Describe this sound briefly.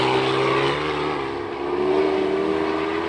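Racing car engines at high revs going up through the gears, the pitch climbing and dropping back again and again with each gear change as cars accelerate along the circuit.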